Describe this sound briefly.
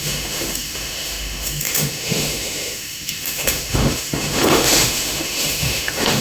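Kitchen utensils and dishes being handled: scattered light clicks and knocks at irregular intervals.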